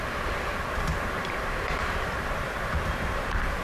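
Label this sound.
computer keyboard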